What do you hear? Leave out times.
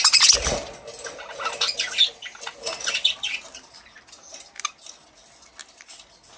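Budgerigars chirping in short, falling calls.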